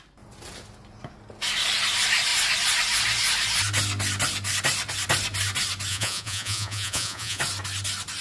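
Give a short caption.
Peel ply being torn off a cured carbon-fibre repair patch: a series of irregular scratchy tearing rasps.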